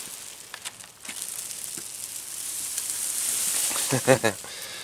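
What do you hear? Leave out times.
Plastic sheeting crinkling and rustling as it is handled and pulled back from a car door.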